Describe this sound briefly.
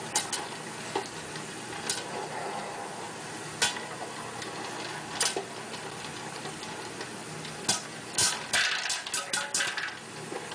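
Electric popcorn popper running.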